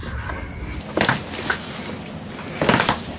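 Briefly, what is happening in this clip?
Neck joints cracking during a cervical spine adjustment: a few sharp pops.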